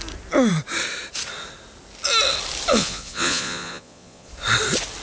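Sheep character's breathy huffs and short grunts, about five of them, each a vocal slide that mostly drops in pitch.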